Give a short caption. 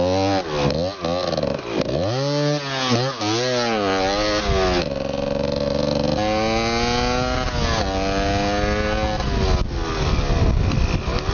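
Yamaha DT 125's two-stroke single-cylinder engine running while the bike is ridden.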